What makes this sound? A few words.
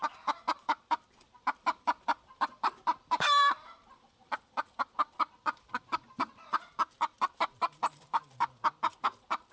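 chicken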